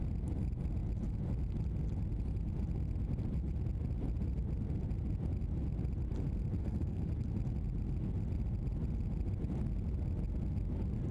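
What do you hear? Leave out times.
Steady jet airliner cabin noise during descent, from the engines and rushing air, heard inside the cabin over the wing. It is a loud, even low rumble with a faint steady hum and no change.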